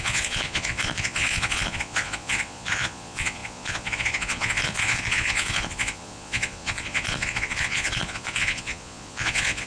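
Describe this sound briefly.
Royal Kludge R75 mechanical keyboard with lubed RK Brown tactile switches being typed on fast: a dense, steady run of keystroke clacks, broken now and then by short pauses.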